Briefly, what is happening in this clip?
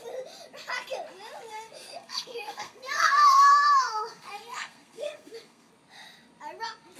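Children shouting and chattering as they play in an above-ground pool, with some water splashing.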